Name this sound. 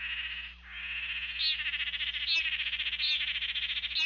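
manakin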